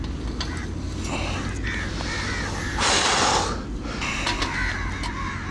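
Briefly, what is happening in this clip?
Fish frying in hot oil in a pan on a portable butane camping stove.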